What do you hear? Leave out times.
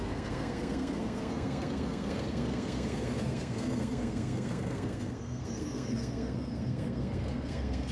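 CSX freight train passing at close range: loaded container flatcars roll by with steady wheel noise.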